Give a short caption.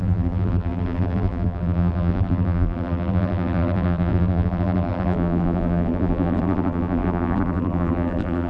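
Helicopter running steadily as it lifts off and flies low.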